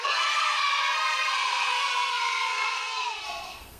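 A crowd of children cheering and shouting together in one long cheer that starts suddenly and fades away near the end.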